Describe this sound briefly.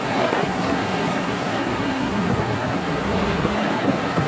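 Storm wind buffeting the microphone over the rush of rough surf breaking on the beach.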